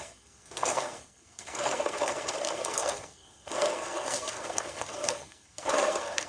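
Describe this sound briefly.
Homemade steam-driven piston engine and its belt-driven pulley rig running with a rapid mechanical chatter.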